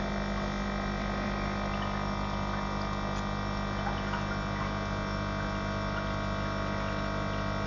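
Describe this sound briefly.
Aquarium pump or filter humming steadily, with water running into the tank.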